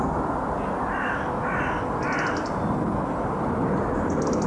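A crow caws three times in quick succession, harsh calls about half a second apart, over a steady low outdoor rumble. A rapid high ticking sounds twice, once with the last caw and once near the end.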